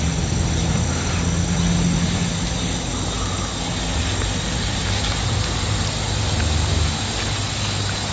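Steady outdoor forest ambience: a constant high insect drone over a low, uneven rumble.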